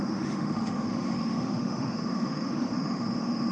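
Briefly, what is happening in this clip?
Bass boat's motor running steadily, a constant low hum as the boat eases slowly forward.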